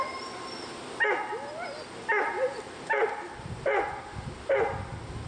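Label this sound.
dog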